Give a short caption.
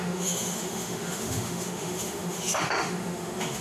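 Kitchen dishes and metal utensils clinking and knocking as they are handled: a few separate knocks.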